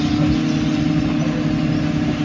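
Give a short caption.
Garbage truck engine running steadily at a distance, a low, even hum.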